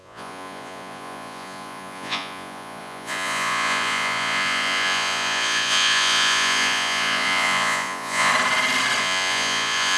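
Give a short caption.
Wood lathe starting and running with a steady hum.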